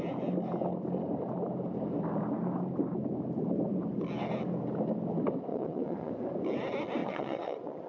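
Wind buffeting a GoPro microphone over choppy sea around a jetski, with a faint steady low hum that fades out about five seconds in. Short hissing bursts come and go three times.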